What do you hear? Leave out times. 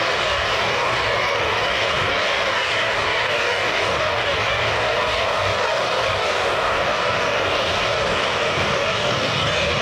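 Boeing 737-800's CFM56-7B turbofan engines running at taxi power as the jet rolls past on the ground: a steady whine with several held tones over a low rumble.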